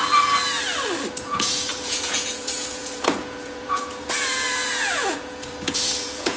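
Pneumatic hand-held strapping tool tensioning straps around a compressed bale, twice: each time its air motor starts with a hiss and a whine that falls steadily in pitch. Sharp clicks come between the two, over a steady machine hum.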